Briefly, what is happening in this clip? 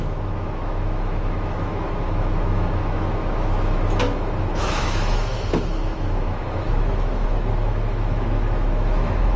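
Diesel railcar idling at a station stop with a steady low engine hum.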